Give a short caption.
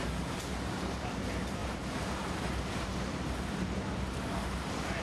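River cruise boat's engine running steadily with a low hum, under a wash of water and wind noise on the microphone.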